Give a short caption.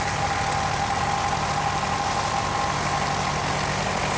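Grey Ferguson tractor's engine running steadily under load as it pulls a set of Ferguson disc harrows.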